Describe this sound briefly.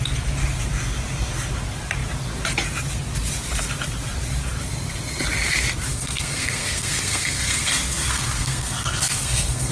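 Glitter slime being pressed and stirred by hand in a bowl, faint handling noises over a steady low hum.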